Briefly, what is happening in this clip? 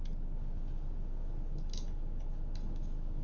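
Small scattered clicks and taps of fingers turning the thumb screws and handling the plastic housing of an Atlas Copco STwrench controller, securing a wireless module in its slot. A steady low hum runs underneath.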